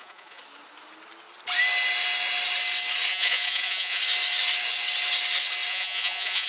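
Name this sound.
shop vacuum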